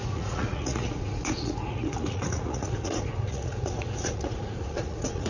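Light scattered clicks and taps of a small dog's claws on a parquet floor as it moves about, with one sharper tap about halfway through, over a low steady hum.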